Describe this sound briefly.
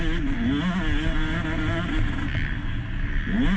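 Motocross dirt bike engine heard from onboard, revving up and down quickly as the throttle is worked.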